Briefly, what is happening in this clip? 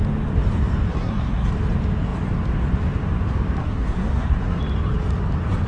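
Outdoor field recording dominated by a steady low rumble, with faint high chirps now and then.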